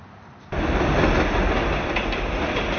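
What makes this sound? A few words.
subway train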